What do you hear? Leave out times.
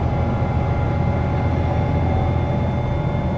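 Cabin sound of an Iveco Crossway 14.5 LE bus with a Voith automatic gearbox cruising at steady highway speed: a low engine drone with road and tyre noise, and thin steady whines that drift slightly lower.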